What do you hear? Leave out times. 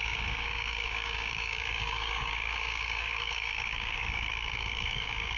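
Farm tractor's diesel engine running steadily under load as it pulls a tine plough through dry stubble.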